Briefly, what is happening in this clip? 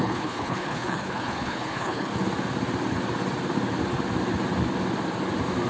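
Steady machine hum with a rush of air, as from a running fan, unchanging throughout.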